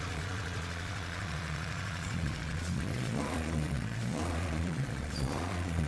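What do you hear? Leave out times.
Four-cylinder engine idling steadily.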